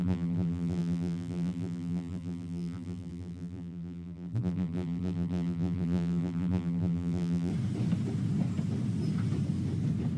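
Electric toy train running on plastic track: a steady rattling whir of its small motor and wheels. It fades somewhat about two to four seconds in, then jumps back to full loudness suddenly about four seconds in.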